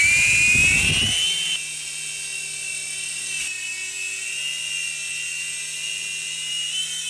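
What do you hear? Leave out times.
Toy UDIRC infrared RC helicopter's small electric motors and coaxial rotors.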